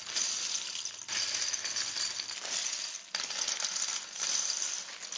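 Small plastic Lego-style bricks pouring out of torn-open plastic bags onto a heap of bricks: a dense, continuous clatter that dips briefly twice.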